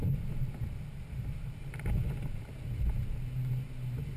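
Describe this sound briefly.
Toyota Land Cruiser FZJ80's straight-six engine running at low speed on a rough off-road trail, with scattered knocks and clunks from the truck.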